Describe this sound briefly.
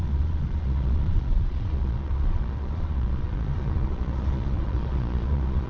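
A car driving on the road: steady low rumble of tyres and engine.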